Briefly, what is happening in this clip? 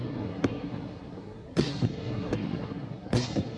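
Aerial firework shells bursting overhead.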